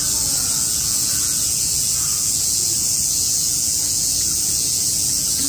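A steady, high-pitched chorus of summer cicadas droning without a break, over a low background rumble.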